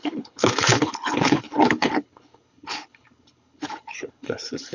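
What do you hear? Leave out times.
Plastic wrap being torn and crinkled off a sealed 2016 Topps Stadium Club baseball card box in irregular crackling bursts.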